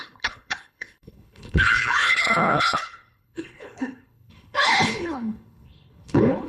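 A woman laughing in quick, even bursts. Then a parrot gives a loud, harsh scream lasting over a second, followed by two shorter calls, one falling and one rising in pitch.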